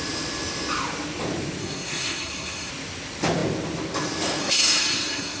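Steady metal-workshop din with metal being struck: a sharp knock about three and a half seconds in, then a louder, ringing steel clang a second later.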